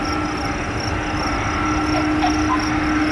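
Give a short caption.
Steady distant hum of an Airbus A300-600R freighter's Pratt & Whitney PW4158 jet engines at idle as it taxis, with insects chirping in the grass.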